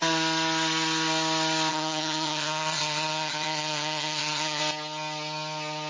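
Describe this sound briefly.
Hand-held power cutter running steadily with a noisy, even buzz and hiss as it cuts a plastic dash bezel.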